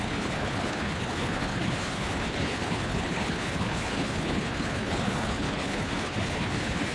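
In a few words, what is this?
rain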